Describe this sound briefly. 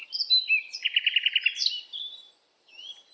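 A songbird singing about eight short high-pitched phrases with brief pauses between them, each phrase built around a fast trill.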